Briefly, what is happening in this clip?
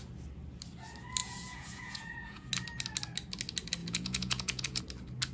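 Keys of a Vissles LP85 low-profile optical-mechanical keyboard pressed in quick runs of light clicks.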